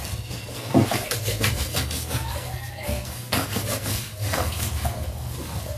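Clothes being hand-scrubbed in a plastic basin of soapy water: repeated rubbing and squelching strokes of wet fabric with sloshing water, over a steady low hum.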